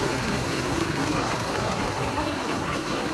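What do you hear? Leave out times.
Scania P340 truck's five-cylinder diesel engine idling steadily, with a faint regular ticking over the engine sound.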